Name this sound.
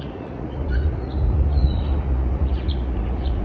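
diesel locomotive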